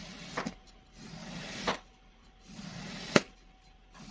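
A steel knife slicing down through a molded block of kinetic sand three times, about every second and a half. Each cut is a soft gritty crunch that ends in a sharp tap as the blade meets the tabletop.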